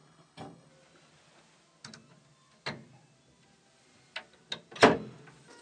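Wooden knocks and clunks from an upright piano's lid and case panels being fitted back and closed: about six separate knocks, each with a short ring, the loudest about five seconds in.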